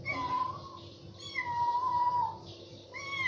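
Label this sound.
kitten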